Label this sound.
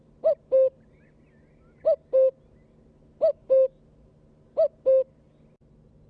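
cuckoo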